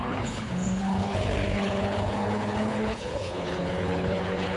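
A car engine running hard, held at steady high revs, with a short dip about three seconds in before it picks up again.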